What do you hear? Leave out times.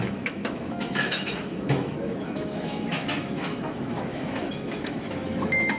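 Buffet dining-room clatter: plates and serving utensils clinking in short sharp strikes over a steady background din.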